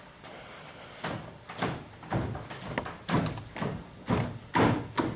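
Footsteps on a stage floor, about two a second, getting louder as the walker comes closer.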